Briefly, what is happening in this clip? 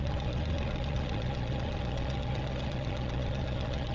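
John Deere 3040 tractor's diesel engine running steadily at low revs, with a knocking diesel note.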